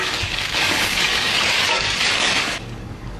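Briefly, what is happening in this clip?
Clear plastic wrap crinkling and crackling as it is pulled off metal shoe-rack panels.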